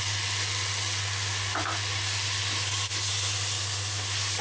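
Ginger-garlic paste sizzling in hot oil and ghee with fried onions in an aluminium pressure cooker, stirred in with a wooden spatula that scrapes the pan a couple of times. A steady low hum runs underneath.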